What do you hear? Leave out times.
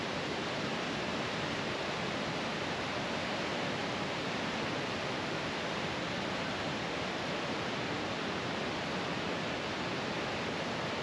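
Loud, steady rushing of whitewater in the Niagara River rapids above the American Falls.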